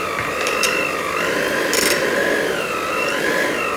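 Handheld electric mixer running as its beaters whip potatoes into a rustic mash in a pot, the motor's whine rising and falling in pitch. A few sharp clicks come in, the loudest about two seconds in.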